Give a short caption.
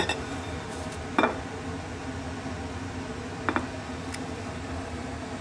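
Hot frying oil in a frying pan sizzling and crackling around leftover tempura batter bits.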